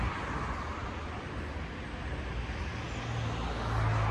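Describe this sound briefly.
Street traffic.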